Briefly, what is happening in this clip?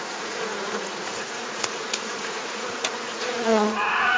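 Buzzing, rustling noise with scattered sharp clicks.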